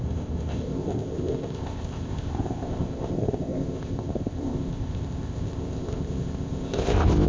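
Pigeons cooing, a run of low, rolling calls repeated over and over. A loud, short rush of noise cuts in near the end.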